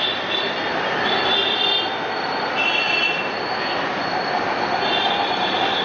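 Train wheels squealing on the rails: a high squeal that comes and goes every second or so over a steady rumble of running rail traffic.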